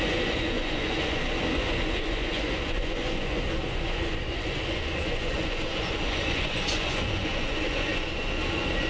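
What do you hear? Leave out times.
Running noise of a moving Amtrak Superliner passenger train heard from inside the car: a steady rumble of wheels on rail with a constant high whine over a low hum.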